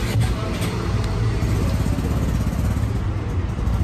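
Outdoor street background: a steady low rumble of traffic, with one short knock about half a second in.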